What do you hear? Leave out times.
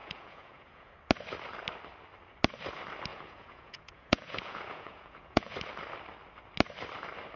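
Brothers Pyrotechnics Fire One single-ignition firework cake firing: a couple of small pops.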